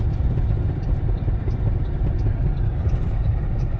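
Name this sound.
car road noise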